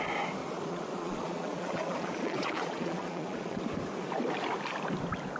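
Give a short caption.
Water splashing and sloshing several times in a shallow river, over a steady rush of flowing water.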